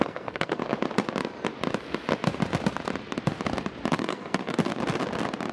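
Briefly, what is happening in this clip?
Professional fireworks display firing continuously: aerial shells launching and bursting in rapid, overlapping bangs with no pause. A few reports stand out louder.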